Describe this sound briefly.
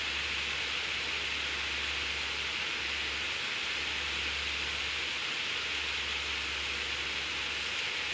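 Steady faint hiss of room tone, with a low hum underneath that keeps breaking off for moments.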